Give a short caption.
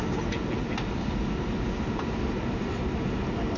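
Airbus A320neo cabin noise while taxiing: a steady low rumble of the engines and the plane rolling over the taxiway.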